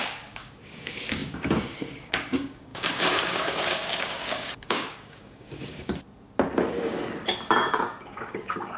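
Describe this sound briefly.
Glass jars and containers clinking and knocking as they are handled and set down, with dry foods poured into containers in several long rushing pours.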